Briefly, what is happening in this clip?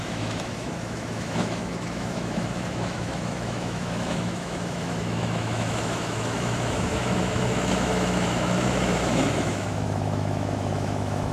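Engine of a small river cargo boat passing close.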